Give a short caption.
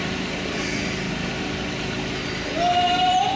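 Crows cawing in several bursts of harsh calls, over the steady low hum of a moving houseboat's engine.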